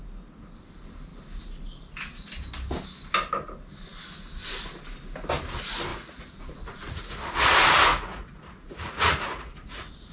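Footsteps and handling noises as a person moves over and takes hold of a long sheet of paper on a concrete floor: a few light knocks and clicks early on, then short swishes, with the loudest swish, lasting under a second, about eight seconds in.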